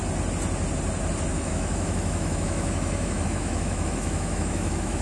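Excavator's diesel engine idling steadily, an even low drone with no revving.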